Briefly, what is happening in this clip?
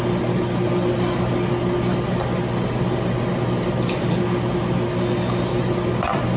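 Steady machine hum of kitchen equipment, with faint knife taps and scrapes on a plastic cutting board as a sea bream fillet is trimmed of its belly bones.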